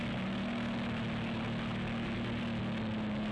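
Lifted pickup truck's engine running hard and loud under load as its tyres churn through deep mud, holding a steady pitch.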